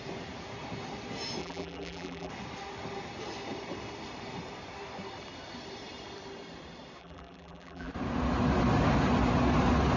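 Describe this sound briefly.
Empty container flat wagons of a freight train rolling past, a steady rolling noise with wheels clicking over rail joints.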